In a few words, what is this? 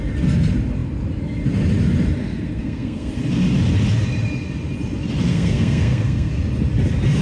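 freight train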